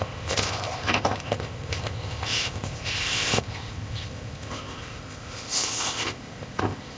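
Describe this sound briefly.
Handling noises of a vinyl record being taken out and set up on a DJ turntable.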